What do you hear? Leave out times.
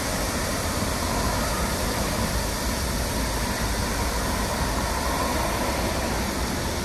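Steady road traffic noise, with cars and trucks passing close by.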